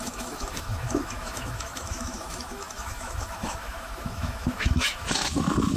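A small puppy's paws tapping and scratching on a loose wooden board, with a few louder knocks of wood near the end.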